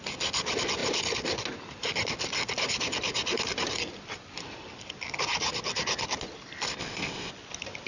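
A knife scraping the scales off a large fish: rapid rasping strokes in runs of a second or two, with short pauses between, and one sharp tick near the end.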